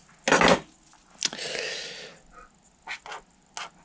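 A sharp knock of an object set down on the workbench about half a second in, then a short rustle, and a few light scratches of a felt-tip pen writing figures on a paper notepad.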